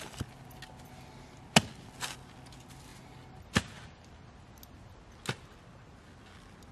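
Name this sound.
post hole digger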